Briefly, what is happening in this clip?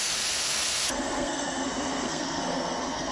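Steady rushing hiss of air streaming past a high-power rocket's airframe in fast flight. The sound switches abruptly several times between a plain hiss and a hiss carrying steady whistling tones.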